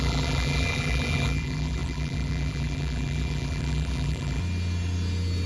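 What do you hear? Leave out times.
The air compressor's engine running steadily at idle with a deep, even hum, on test after work on its burnt wiring loom.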